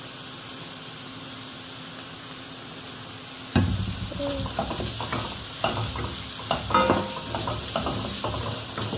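Lemongrass, garlic, shrimp paste and lime leaves sizzling in coconut oil in a wok, a steady faint hiss. About four seconds in, a wooden spatula starts stirring them, with irregular scrapes and taps against the pan over the frying.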